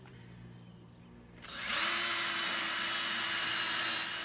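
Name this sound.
cordless drill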